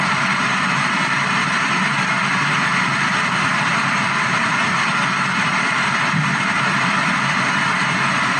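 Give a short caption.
P-SB7 ghost box radio sweeping the FM band in reverse, giving a steady hiss of static from its small speaker.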